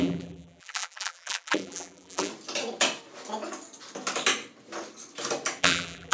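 Steel locking clamps clinking and clattering against each other and the wooden panel, many sharp metallic clicks as they are picked up, opened and set.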